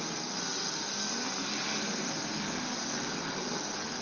SQN, Brasília, DF, Brasil - cutting grass
Workers cutting grass.